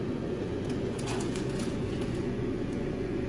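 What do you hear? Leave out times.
Steady low background rumble.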